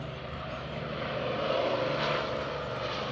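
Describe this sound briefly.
Avro Lancaster's four Rolls-Royce Merlin piston engines droning as the bomber flies past overhead.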